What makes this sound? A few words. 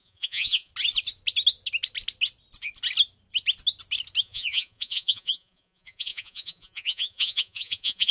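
goldfinch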